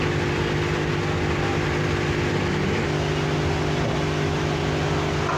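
A steady mechanical hum with several low tones in it, with a light click near the end.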